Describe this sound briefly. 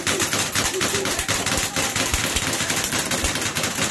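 Several airsoft guns firing on full auto.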